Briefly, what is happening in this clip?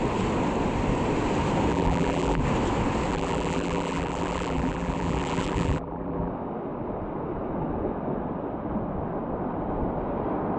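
Whitewater rapids rushing around a kayak, with wind and spray buffeting an action camera's microphone.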